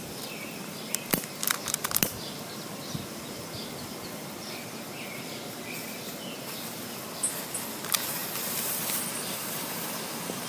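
Two sharp clicks about a second apart, with a few softer ticks between them, over faint bird chirps. Near the end a faint hiss sets in as the snake firework catches and starts to burn.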